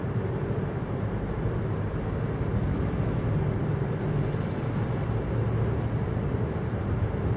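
A steady low rumble, like a passing vehicle, with no speech over it.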